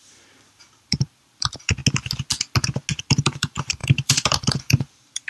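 Typing on a computer keyboard: a quick run of key clicks that starts about a second in and stops about five seconds in, followed by a couple of last taps.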